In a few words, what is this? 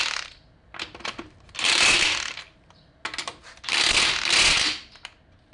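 impact wrench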